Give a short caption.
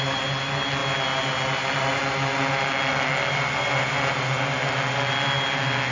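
Tarot FY680Pro hexacopter's six brushless motors (NTM 3536 910kv) driving 12x3.8 APC propellers: a steady multirotor buzz with a whining pitch that wavers as the flight controller holds it in the air.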